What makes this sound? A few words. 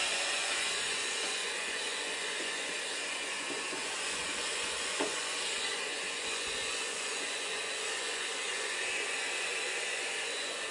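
hiss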